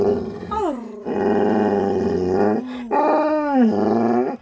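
A pet dog vocalizing while having its back scratched: three long, drawn-out grumbling calls, the first ending with a drop in pitch and the last swooping up and then down.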